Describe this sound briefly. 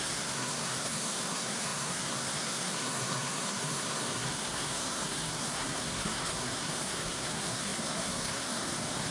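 Yanmar EG225 tractor's diesel engine running steadily while its PTO-driven power harrow works the mud and water of a flooded rice paddy during puddling.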